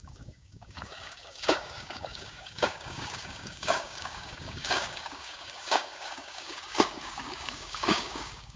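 Muddy water splashing as a plastic basin scoops it up and flings it out of a shallow ditch. There are seven splashes in an even rhythm, about one a second: bailing out a dammed-off stretch of ditch.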